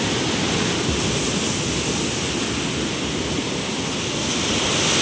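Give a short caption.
Ocean surf washing over flat rocks at the water's edge.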